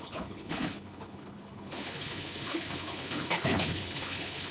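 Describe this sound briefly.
Kitchen tap running into a sink in spells, stopping briefly a few times, with several sharp knocks like dishes or utensils bumping in the sink.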